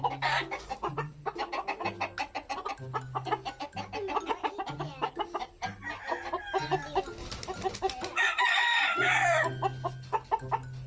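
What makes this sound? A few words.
chicken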